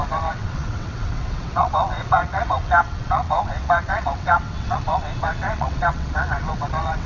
Speech > Solo speech
Nón Bảo Hiển Ba Cái Một Trăm
Man sell helmet say 'Nón bảo hiểm ba cái một trăm, xả hàng luôn bà con ơi'. Record use iPhone 7 Plus smart phone 2025.10.18 16:38
sell, business, viet, male